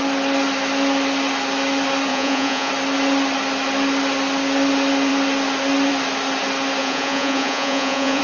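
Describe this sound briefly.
Countertop blender running at a steady speed, a loud unchanging motor hum with a hiss, puréeing raw pumpkin chunks, dates and juice into soup.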